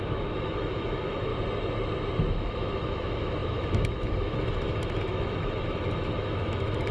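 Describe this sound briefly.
Car engine and tyre noise heard from inside the cabin while cruising at motorway speed, steady throughout.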